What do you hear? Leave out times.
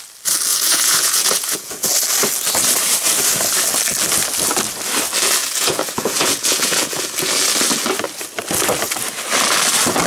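Plastic packing wrap crinkling and rustling as a boxed toy is pulled out of it by hand.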